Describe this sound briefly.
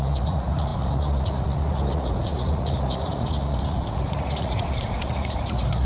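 Pond-side outdoor ambience.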